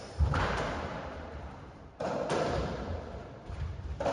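Racketball rally on a squash court: the ball is struck and hits the walls with echoing thuds. The loudest strike comes about half a second in, and another sharp impact follows about two seconds in.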